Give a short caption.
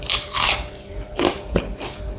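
Close-up chewing and biting of mutton curry and roti: irregular wet mouth clicks and smacks with some crunching, over a faint steady hum.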